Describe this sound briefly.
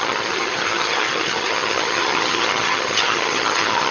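Water pouring steadily from an aquaponics system's inlet pipe into a gravel grow bed, a continuous splashing rush of water.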